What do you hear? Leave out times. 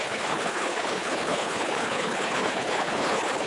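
Rio Grande river running over a rocky bed: a steady, even rush of flowing water.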